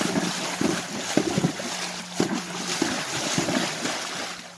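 A horse paws at shallow creek water with a booted front hoof, splashing it up in repeated strokes, about two a second, that die away near the end.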